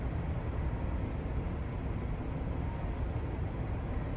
112台灣台北市北投區學園路1號國立臺北藝術大學圖書館 - the sound around the pond
recording in the flower bud
18 October 2012, ~16:00